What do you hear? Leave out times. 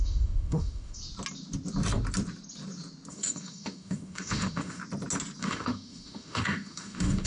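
Door handle and lock of a newly installed exterior lockset being worked and tried.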